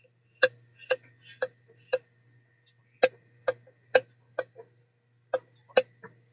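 Sharp mechanical clicks, about two a second, in runs of three or four with short pauses between runs, over a faint steady low hum.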